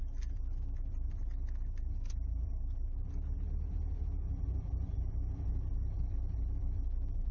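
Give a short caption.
Toyota AE86's 4A-G twin-cam four-cylinder engine idling steadily, heard from inside the cabin of the parked car.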